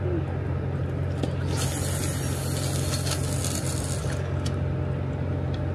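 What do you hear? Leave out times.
Steady low outdoor rumble.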